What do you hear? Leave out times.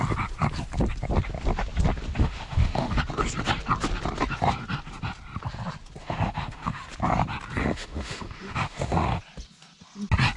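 A pug breathing hard and noisily as it hikes, heard very close from a camera mounted on its harness; the breathing has the snuffling, snort-like quality of a flat-faced breed.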